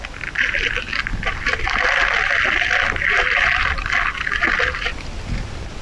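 Thin clear plastic bags crinkling and rustling as hands handle and open packets of small metal jewellery findings. The crinkling starts about half a second in and dies away near the end.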